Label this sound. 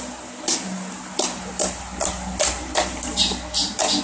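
slime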